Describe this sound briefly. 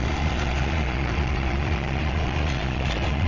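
Heavy tow truck's diesel engine idling steadily, a constant low hum that does not change.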